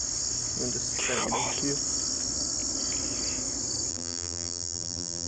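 Chorus of crickets: a steady, high-pitched chirping that pulses evenly.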